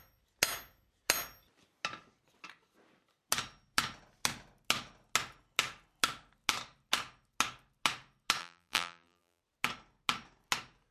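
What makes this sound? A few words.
hammer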